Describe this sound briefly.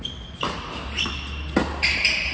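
Tennis balls struck by racquets and bouncing on an indoor hard court during a doubles rally, with about three sharp hits.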